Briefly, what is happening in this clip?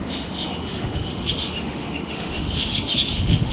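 Small birds chirping busily and continuously over a steady low background hum of the surroundings.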